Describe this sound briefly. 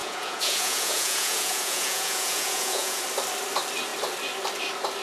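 Commercial wok station in use: fish frying in oil in a wok, with a steady burner hum and frequent clinks of a metal ladle against woks and bowls.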